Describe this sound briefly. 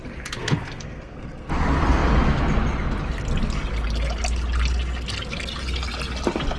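Engine oil running from the oil filter mount into a handheld drain pan as the oil filter is removed.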